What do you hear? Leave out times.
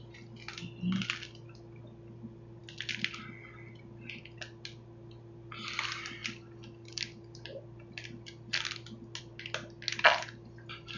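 Plastic zip-top bag holding water, twisted and squeezed in the hands: irregular crinkling and crackling of the plastic.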